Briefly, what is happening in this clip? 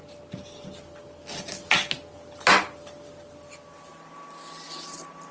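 Hands handling bananas on a wooden cutting board.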